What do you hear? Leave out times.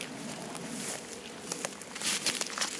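Rustling and handling of a camping hammock and its cords, with scattered clicks.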